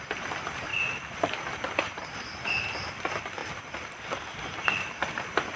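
Night forest insects: a high, fast pulsing chirp at about three pulses a second, with a shorter chirp repeating about every two seconds. Scattered light ticks and taps of drizzle dripping.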